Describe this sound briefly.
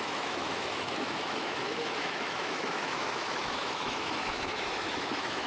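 Steady rushing of a mud and rock debris flow pouring down a slope, a continuous water-like rush without distinct rock impacts.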